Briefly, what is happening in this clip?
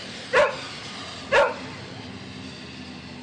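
A dog barking.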